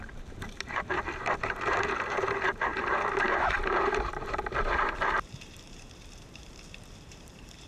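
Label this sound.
speargun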